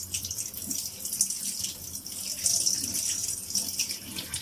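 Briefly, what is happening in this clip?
Water running steadily from a tap into a sink, with small irregular splashes.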